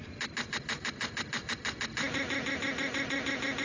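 A machine running with a fast, even clatter of about eight clicks a second. About two seconds in, a steady hum joins it.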